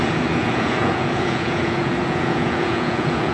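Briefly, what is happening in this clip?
Pratt & Whitney PW127M turboprop engine of an ATR 72-600 running steadily during pushback, a continuous propeller and engine drone.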